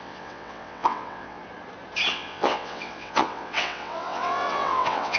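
Applause breaking off at the start, then a tennis rally on a hard court: sharp pops of the ball off the rackets and the court, about five over a few seconds, against a quiet crowd.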